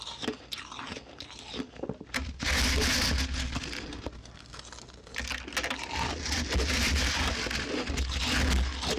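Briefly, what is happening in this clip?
Crushed ice crunching close to a microphone as it is handled by hand and chewed.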